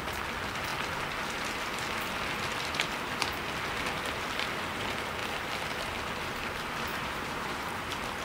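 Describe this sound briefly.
Steady light rain: a soft hiss with scattered drops ticking.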